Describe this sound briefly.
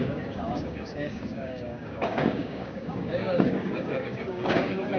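Padel ball being struck by paddles and bouncing during a rally.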